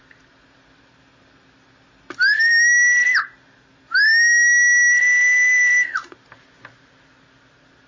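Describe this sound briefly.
Two loud whistled notes.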